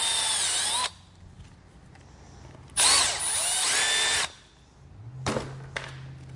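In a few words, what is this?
drill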